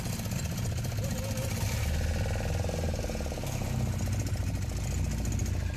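Fishing boat's engine running steadily with a fast, even chugging. It stops abruptly near the end.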